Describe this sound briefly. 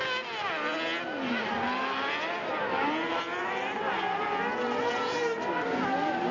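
Several carcross buggies racing on a dirt track. Their high-revving motorcycle engines climb and fall in pitch over and over as the drivers shift and slide through the corners.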